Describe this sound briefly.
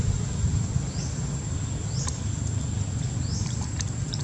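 Outdoor ambience: a steady low rumble under a thin, steady high-pitched tone.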